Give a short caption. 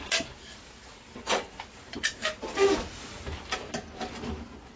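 Copper pipe and fittings clinking and knocking as they are handled and fitted together on a wooden bench.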